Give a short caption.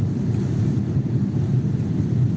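Steady low roar of jet airliner cabin noise, heard inside the cabin during the descent to land.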